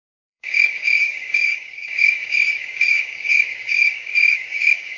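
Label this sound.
cricket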